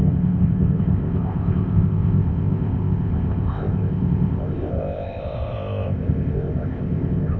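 Car engines idling with a steady low rumble, with people talking and calling out over it.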